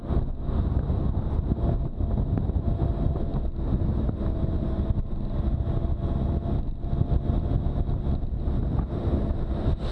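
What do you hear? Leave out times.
Motorcycle engine running at road speed under heavy wind noise on the microphone.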